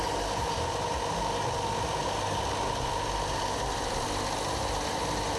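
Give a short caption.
Ride noise on board a Mondial Turbine fairground ride as it starts and swings up: a steady mechanical drone mixed with voices.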